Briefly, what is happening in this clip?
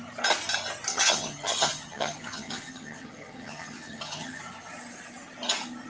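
Case 580 Super K backhoe loader's diesel engine running steadily.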